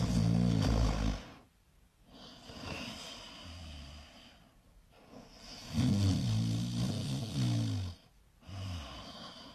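Flat-faced dog snoring in deep sleep, lying on its back with its mouth open. There are two loud, drawn-out snores, about a second in and again around six seconds in, with quieter snoring breaths between them.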